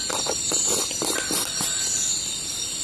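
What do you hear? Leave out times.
Crickets chirring steadily in the background.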